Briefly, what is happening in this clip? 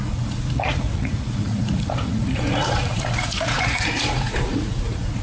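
Drinks being sipped through straws from plastic cups, close-miked.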